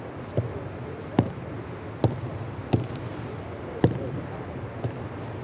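Footballs being kicked on a grass pitch: about six sharp thuds at irregular intervals, roughly one a second.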